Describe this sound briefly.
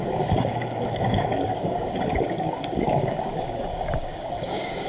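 Underwater noise, muffled through a GoPro's underwater housing.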